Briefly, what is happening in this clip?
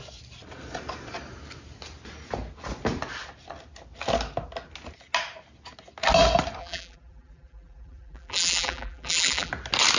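Scattered clicks and clinks of hand tools on a motorcycle's front end, a screwdriver and a ratchet with a 10 mm socket working the headlight-mount bolts, and of small metal bracket parts being handled.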